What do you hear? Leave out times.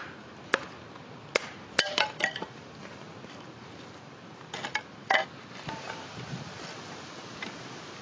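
A hatchet knocking into an upright stick of firewood to split kindling.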